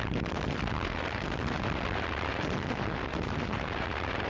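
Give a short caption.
Continuous artillery bombardment: many overlapping gun blasts and shell explosions in a dense, unbroken barrage.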